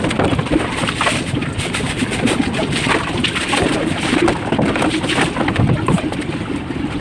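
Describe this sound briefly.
Pigeons cooing steadily in the background, with scattered sharp clicks and knocks from parts of a washing machine being handled.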